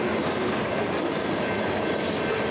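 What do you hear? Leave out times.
Loaded covered hopper cars of a long grain freight train rolling past at steady speed, their wheels running on the rails with a continuous, even rumble.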